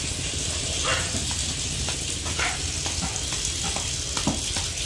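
Pieces of rohu fish sizzling in hot oil as they fry, a steady hiss with scattered small pops and crackles.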